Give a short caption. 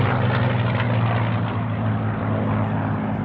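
A P-51D Mustang racer's Rolls-Royce Merlin V12 passing low.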